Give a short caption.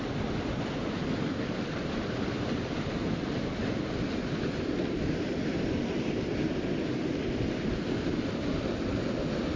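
Steady rush of water in a mountain headwater stream, tumbling over a run of small plunge pools and cascades.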